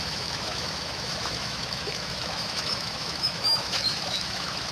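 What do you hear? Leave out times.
Shallow muddy water rushing steadily over rocks, with a few brief splashes as a hand net is worked through it.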